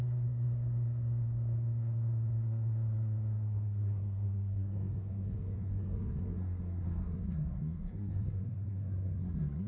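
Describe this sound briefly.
A car's engine and tyre noise heard from inside the cabin while driving: a steady low drone.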